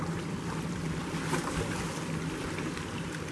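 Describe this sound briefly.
Steady low hum of the boat's bow-mounted electric trolling motor.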